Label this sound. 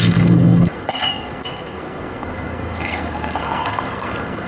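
kitchen sounds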